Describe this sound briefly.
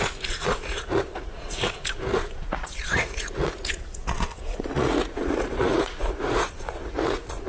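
Biting and chewing a frozen block coated in green powder: dense, continuous crunching and crackling.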